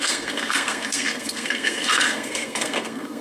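A small cardboard box and a paper sachet being handled: scattered soft clicks and light rustles, one a little louder about halfway through.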